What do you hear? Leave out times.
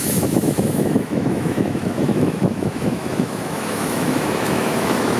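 Busy city street traffic: a steady rumble of engines and tyres from passing and idling vehicles.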